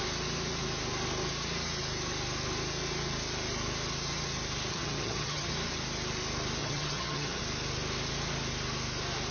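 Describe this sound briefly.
Engine-driven abrasive rail cutter grinding steadily through a steel rail, its small engine running under load beneath the harsh, even grinding of the disc.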